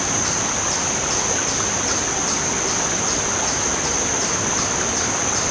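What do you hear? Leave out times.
Insects trilling: one steady high-pitched tone with a fast, even pulse, unbroken, over a faint wash of outdoor background noise.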